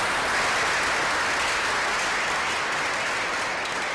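Audience applauding: dense, steady clapping from a large crowd, easing slightly near the end.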